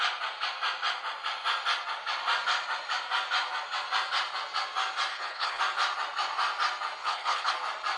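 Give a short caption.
A pair of MTH model steam locomotives running with their built-in sound systems: a steady, quick rhythm of steam chuffs with hiss. The sound is thin, with no deep bass.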